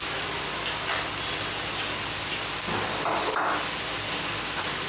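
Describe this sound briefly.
Potato-and-egg patties shallow-frying in oil in a flat pan: a steady sizzle with a few sharper crackles.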